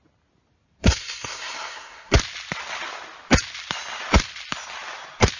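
Five suppressed shots from a 5.56 AR-type rifle fitted with a Yankee Hill Machine Phantom M2 .30-calibre suppressor, about a second apart. Each shot is followed about a third of a second later by the fainter ring of the bullet hitting a steel target roughly 100 yards downrange.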